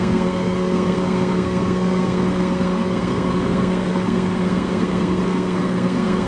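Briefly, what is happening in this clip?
Steady, even hum of a swarm of Japanese honeybees clustered at the entrance of a bait hive as they move into it.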